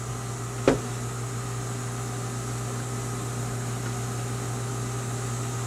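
Steady low electrical hum of room and equipment noise, with one sharp click about a second in and a faint tick near the end.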